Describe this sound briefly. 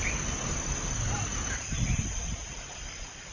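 Insects trilling steadily at a high pitch, with soft rustling from movement through undergrowth.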